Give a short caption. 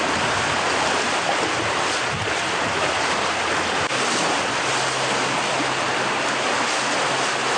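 Water rushing and splashing along a Leopard 45 sailing catamaran's hull as it sails through choppy sea, with wind buffeting the microphone.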